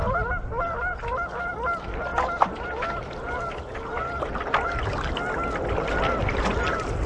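A flock of geese honking over and over, many calls overlapping in a continuous chorus as the birds fly off.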